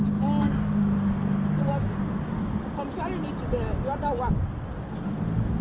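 A motor vehicle's engine running with a steady low hum that fades out about two seconds in, with scattered talking over it.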